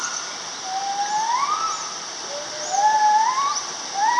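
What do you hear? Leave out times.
An animal's whooping calls.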